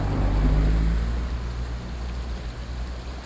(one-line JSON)
{"title": "北港溪, Xizhi Dist., New Taipei City - Stream", "date": "2012-07-16 08:42:00", "description": "Stream, Cicada sounds, Traffic Sound\nSony PCM D50(soundmap 20120716-28,29 )", "latitude": "25.10", "longitude": "121.64", "altitude": "53", "timezone": "Asia/Taipei"}